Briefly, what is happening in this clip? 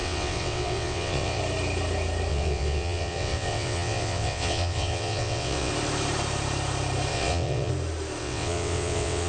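Toyota MR2's turbocharged 3S-GTE four-cylinder idling steadily as it warms up, with the distributor set roughly to a middle position and the ECU held in diagnostic mode; it sounds smooth.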